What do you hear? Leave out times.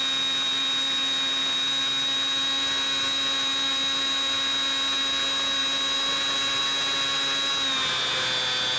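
Bixler 3's electric pusher motor and propeller whining steadily in flight, its pitch stepping up and down a few times as the throttle changes.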